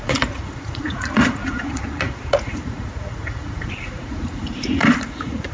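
Pond net and plastic bucket being handled at the water's edge: a handful of short, sharp knocks and splashes, the loudest about a second in and another near the end, over faint water drips.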